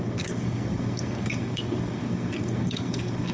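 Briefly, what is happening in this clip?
Juice pouring from a plastic bottle into a glass jar with an egg in it: faint, with scattered small splashes and clicks over a low steady hum.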